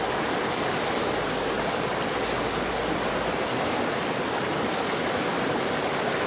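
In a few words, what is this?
river rapids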